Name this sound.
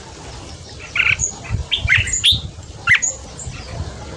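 bulbul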